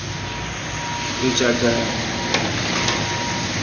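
Heavy rain pouring down, a dense steady hiss of rain on rooftops.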